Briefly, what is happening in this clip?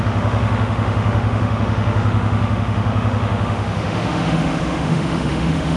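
Class 55 Deltic diesel locomotive's engines working hard as the train pulls away, heard through an open carriage window.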